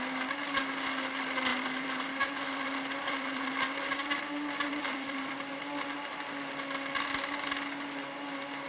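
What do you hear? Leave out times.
Countertop electric blender running at speed, crushing ice cubes in a chocolate smoothie mix: a steady motor hum with a crackle of ice chunks hitting the blades, the clicks thinning out as the ice breaks down.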